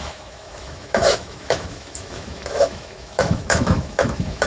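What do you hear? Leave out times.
Steel spatula scraping and clanking against a steel wok in irregular strokes, while pork pieces sizzle in the sauce.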